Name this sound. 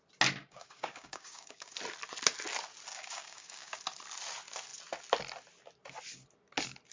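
plastic wrapper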